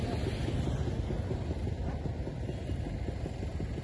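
Classic motorcycle engine idling, a steady low rumble made of rapid, even firing pulses.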